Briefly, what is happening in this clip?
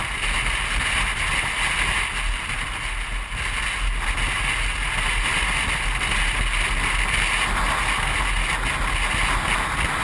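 Steady wind and road noise from a car driving at highway speed, with wind rumbling on the microphone.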